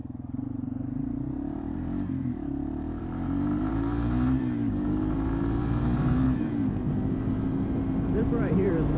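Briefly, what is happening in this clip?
Yamaha TW200's air-cooled single-cylinder four-stroke engine running as the bike is ridden.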